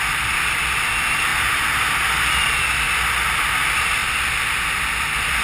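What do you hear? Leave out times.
Steady rush of airflow over the helmet camera's microphone during a speedriding flight.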